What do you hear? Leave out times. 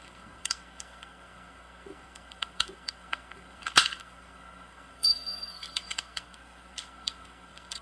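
Die-cast and plastic robot-figure parts being handled and fitted together, making a run of sharp clicks and taps.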